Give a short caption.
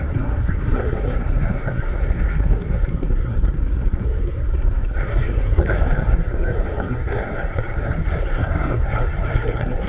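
Steady low underwater rush of water against a submerged camera, with a faint steady hum running through it.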